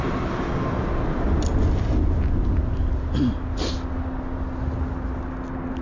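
Road traffic rumbling past, swelling in the middle, with a steady low hum setting in about three seconds in and a couple of small clicks.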